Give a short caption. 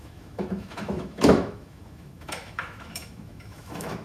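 The chain and guide bar of a Husqvarna 350 chainsaw being taken off. There is a series of knocks and metallic clinks from the chain links and bar.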